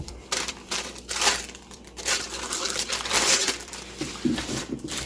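Clear plastic bag crinkling and rustling in irregular bursts as a pair of binoculars is pulled out of it and the wrapping is handled, busiest in the middle.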